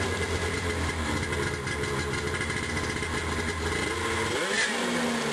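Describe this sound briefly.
Arctic Cat Crossfire 8 snowmobile's two-stroke twin with a Speedwerx aftermarket pipe, running just after its first start following engine work. It idles and is revved in short blips.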